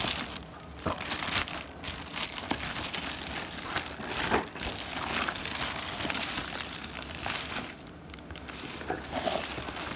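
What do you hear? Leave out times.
Plastic courier packaging crinkling and crackling as hands handle and open it, with product boxes shifted about.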